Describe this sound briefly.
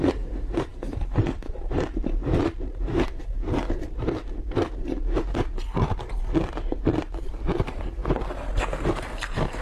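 A mouthful of matcha shaved ice being chewed, a rapid run of crisp crackling crunches.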